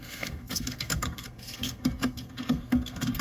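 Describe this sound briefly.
A ferret's claws scrabbling and scratching at the gap of a closed drawer as it pushes its head in, making irregular clicks, scrapes and soft knocks.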